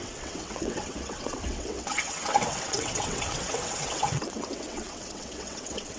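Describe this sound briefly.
Rain falling steadily, with water splashing and trickling around plastic buckets and rain barrels.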